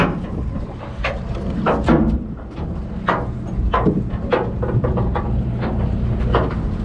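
Steady low hum of a party boat's engine, with wind on the microphone. About a dozen short knocks and clicks come at irregular moments across it.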